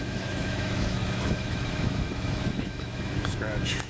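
A motor running steadily with a low hum, with a few faint clicks over it.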